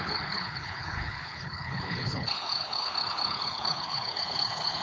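Crickets chirping in a rapid, even pulsing rhythm, about five pulses a second. Under it, the faint whine of a distant model jet's turbine slowly falls in pitch.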